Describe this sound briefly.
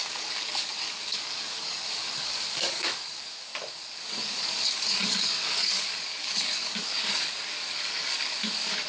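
Chicken and chopped vegetables sizzling in a stainless steel pot.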